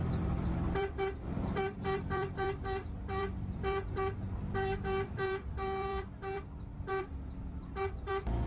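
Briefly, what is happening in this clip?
Bus horn sounding a quick rhythmic string of about twenty toots, all on one pitch, mostly short with a few held longer, over the bus's engine and cabin drone.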